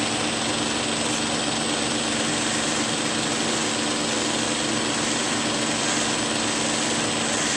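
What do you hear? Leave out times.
Belt sander running steadily with a hum, a straight razor's steel blade held edge down against the sanding belt over the contact wheel for finish grinding.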